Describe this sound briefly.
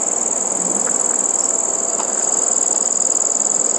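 A wooden spatula stirring thick, glossy wheat halwa in a steel pan.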